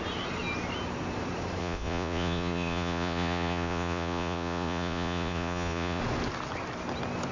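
Jungle ambience: faint, scattered bird chirps over a steady background hiss.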